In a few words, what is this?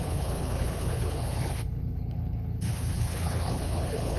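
airbrush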